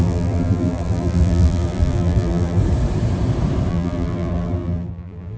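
Hot-air balloon's propane burner firing, a loud steady rushing noise that cuts off about four and a half seconds in.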